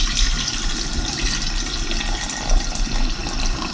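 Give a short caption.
Chicken broth pouring from a can in a thin stream into a pot of water, a steady trickling splash.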